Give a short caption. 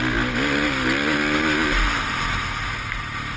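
KTM 450 XC-F dirt bike's single-cylinder four-stroke engine under hard riding, its pitch rising and falling repeatedly as the throttle is opened and shut, heard up close from a helmet-mounted camera.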